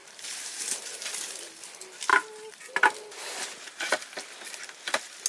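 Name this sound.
cooking utensils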